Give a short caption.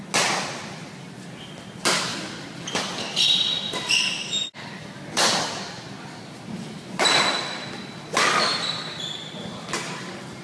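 Badminton rackets striking a shuttlecock in a rally.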